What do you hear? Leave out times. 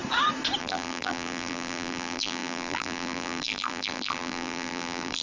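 Budgerigar chirping in scattered short, high calls, some gliding down in pitch, over a steady low hum.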